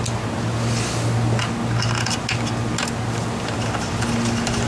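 Scattered light clicks and taps of a hand tool and small parts against a ZF 5HP19 transmission valve body as connectors and fixings are fitted, the loudest about two and a half seconds in, over a steady low hum.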